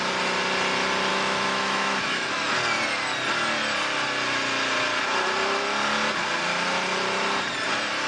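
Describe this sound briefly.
Audi R18 Le Mans prototype's V6 turbodiesel heard from inside the cockpit, accelerating in stepped rises in pitch through quick upshifts.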